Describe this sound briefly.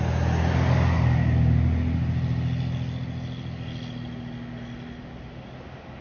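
A motor vehicle passing on the road.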